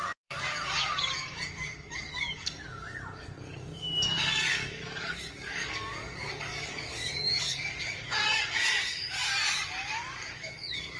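Many birds calling at once: overlapping chirps, squawks and short whistled glides, with a few flurries of louder calling, over a low steady hum.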